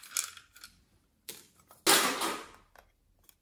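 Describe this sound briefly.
Sprinkles and small beads shaken out of plastic ice-cream-cone containers onto slime in a glass dish, with the containers handled.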